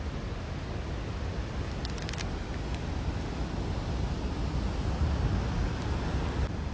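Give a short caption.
Steady, loud rushing roar of Niagara Falls' falling water, mixed with wind, heaviest in the low end and growing slightly louder over the stretch.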